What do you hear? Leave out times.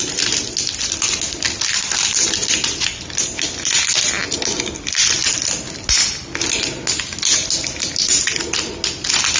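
Thin plastic wrapping crinkling and tearing as it is stripped off AA batteries by hand, in rapid irregular crackles, with heavier handling rustle later.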